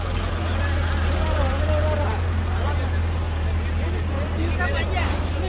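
Diesel engine of an ACE crane running steadily with a deep, low hum, with people's voices over it.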